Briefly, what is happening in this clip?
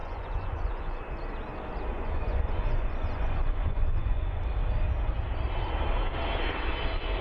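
Boeing 777 jet engines on final approach and landing.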